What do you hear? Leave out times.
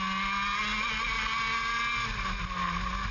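125cc two-stroke KZ2 shifter kart engine at full race pace, heard close up from the kart itself. Its pitch climbs repeatedly under acceleration and drops sharply each time the driver brakes and downshifts for a corner.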